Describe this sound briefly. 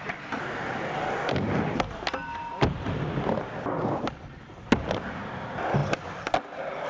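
Skateboard wheels rolling on smooth concrete, broken by many sharp clacks and knocks of the board popping, landing and hitting rails and ledges.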